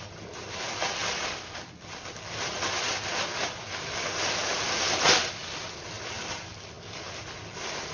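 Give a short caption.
Tissue-paper gift wrapping rustling and crinkling as it is pulled open by hand.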